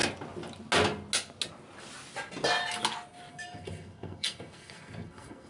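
Handling noise: a series of sharp knocks and clatters of hard parts being moved on the washing machine's cabinet, the loudest about half a second in and another a little past the middle.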